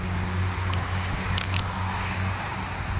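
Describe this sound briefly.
A steady low mechanical hum with wind buffeting the microphone in uneven low gusts.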